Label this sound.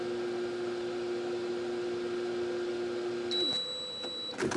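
microwave oven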